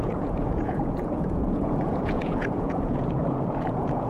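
Humphead parrotfish biting coral and rock: faint scattered clicks and crunches over a steady low underwater rumble.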